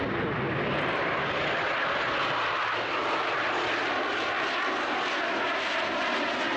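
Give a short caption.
Jet engines of several F/A-18 Hornets flying in formation make a continuous, loud rushing noise whose tone keeps shifting as the jets move across the sky.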